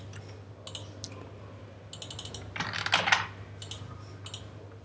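Keystrokes and clicks on a computer keyboard, coming in short scattered clusters, with a brief soft rush of noise about three seconds in.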